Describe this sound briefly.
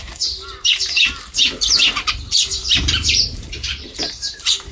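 A flock of Eurasian tree sparrows chirping in busy bursts with short lulls, with wings fluttering as birds fly in and out of a seed feeder.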